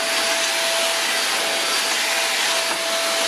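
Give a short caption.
iWoly cyclonic stick vacuum running steadily while vacuuming a hardwood floor: a constant rush of airflow with a steady motor whine.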